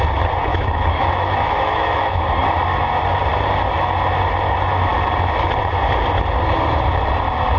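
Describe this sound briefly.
Off-road race vehicle's engine running steadily at speed over a dirt track, with road noise, heard inside the roll-caged cabin.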